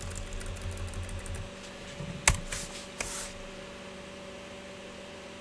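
A few computer keyboard keystrokes and clicks, the sharpest about two seconds in, over a faint steady hum.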